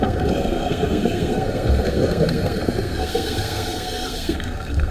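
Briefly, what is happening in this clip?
Underwater sound picked up through a camera housing: a steady low water rumble.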